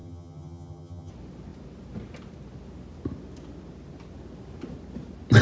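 Dog's claws clicking on a hardwood floor, a few scattered ticks as the English setter moves slowly after the laser dot. Near the end comes a sudden loud, short burst of noise, about a third of a second long.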